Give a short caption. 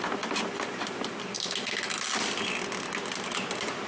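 Plastic vapor barrier being peeled off a vehicle's inner door panel: the sheet crinkles and crackles in irregular bursts.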